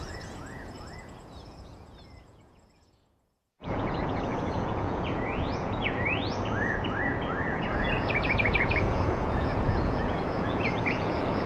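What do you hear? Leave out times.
Outdoor ambience: a steady background noise with small birds chirping, many short quick chirps, and a thin high steady tone above them.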